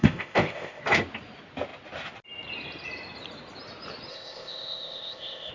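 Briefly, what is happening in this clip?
A few sharp knocks and thumps in a small wooden room.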